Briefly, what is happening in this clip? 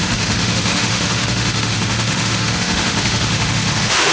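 AA/Fuel front-engine dragsters' supercharged nitro-burning V8 engines idling steadily at the starting line.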